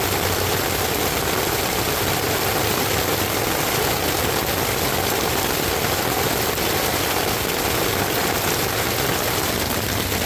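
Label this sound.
rain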